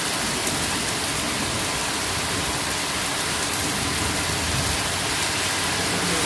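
Steady rain falling on grass, puddles and pavement, with a few faint drop ticks over the even hiss.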